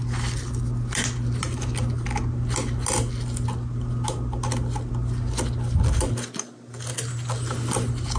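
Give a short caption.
Light metallic clicks and clinks of thin shims and a washer being handled and set onto a TH400 transmission planet gear assembly, to take up clearance between the planets. A steady low hum runs underneath.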